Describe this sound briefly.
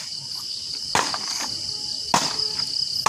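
Crickets chirring in a steady, high, unbroken trill.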